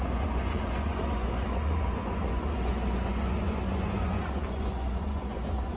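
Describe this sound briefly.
Heavy diesel earthmoving machinery running with a steady, loud low rumble.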